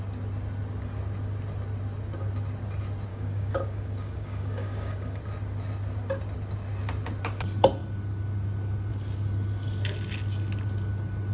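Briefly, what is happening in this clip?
Silicone spatula scraping and tapping against a stainless steel pot and bowl, with a few sharp clinks, over a steady low hum.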